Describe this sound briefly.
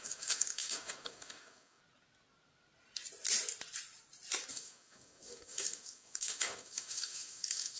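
Small kindling fire of spruce boughs and twigs just catching in a wood stove's firebox, crackling with irregular sharp snaps and pops.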